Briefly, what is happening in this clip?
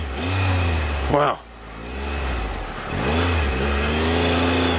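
Triumph Explorer XCa's three-cylinder engine under way at low speed on a rough dirt trail.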